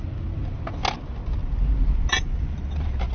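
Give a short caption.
Pieces of scrap lead dropped one after another into a small iron melting pot, landing with several irregular metallic clinks and knocks over a steady low rumble.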